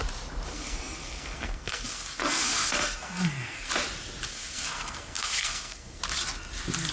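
Tarot cards being shuffled and spread across a table by hand: a series of soft swishing slides of the cards, the longest about two and a half seconds in.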